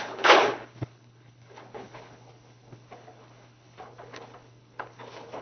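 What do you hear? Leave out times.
Plastic telephone-system module casings being handled and set down on a table.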